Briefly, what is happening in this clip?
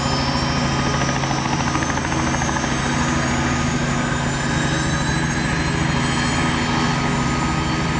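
Boeing CH-47F Chinook starting up, its tandem rotors turning slowly.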